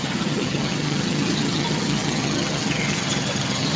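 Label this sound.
engine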